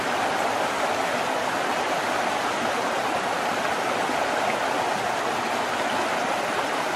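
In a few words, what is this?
water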